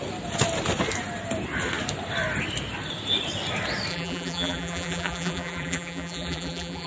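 House crows flapping their wings as they land and move about a feeding plate, with a few short bird calls scattered through.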